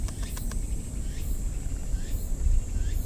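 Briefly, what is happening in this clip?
Fingers tapping on a wooden bench.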